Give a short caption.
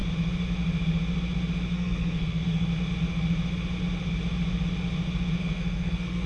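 Light training aircraft's piston engine and propeller droning steadily, heard from inside the cockpit in cruise.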